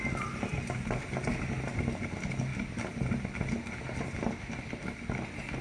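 Thin maize-flour porridge for nsima boiling hard in a lidded pot, with irregular bubbling pops and quick ticks throughout, over a steady low hum.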